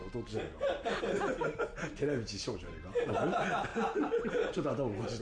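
Several men chuckling and laughing, with bits of talk mixed in.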